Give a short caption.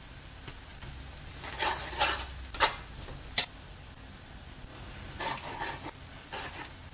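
Sliced shallots and garlic sizzling in hot oil in a hammered metal wok, a metal spatula stirring them and clinking and scraping against the wok.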